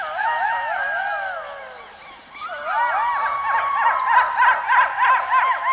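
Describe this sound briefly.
A chorus of golden jackals howling: several high, quavering wails overlapping, sliding down in pitch.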